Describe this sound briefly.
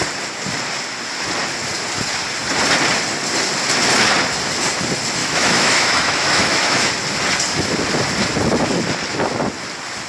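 Heavy storm rain pouring down, a dense loud hiss that keeps swelling and easing.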